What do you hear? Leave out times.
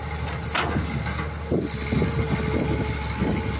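Crawler excavator's diesel engine running steadily, with a faint steady whine over it, as the bucket digs into and lifts heaps of dead vegetation.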